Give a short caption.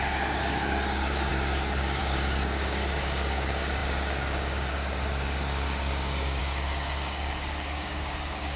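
Zetor 9641 turbo tractor's diesel engine running steadily under load while it drives an FAE mulcher head that shreds brush.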